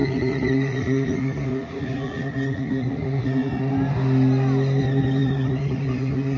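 Vehicle engine held at steady high revs, with skidding tire noise underneath.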